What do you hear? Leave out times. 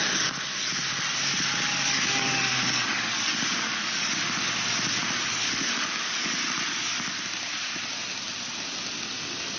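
TOMIX N-gauge model train, an Odakyu 50000-series VSE Romancecar, running on canted track: a steady rattling hiss of wheels on the rails.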